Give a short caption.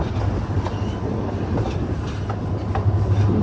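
Train rolling on the track.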